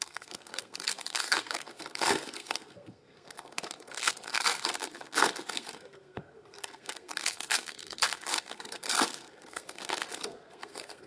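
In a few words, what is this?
card pack wrapper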